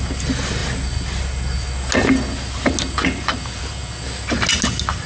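Scattered light clicks and taps of metal parts being handled and fitted by hand around a Pratt & Whitney R-985 radial engine's cylinder during reassembly, a few close together near the end, over a low steady hum.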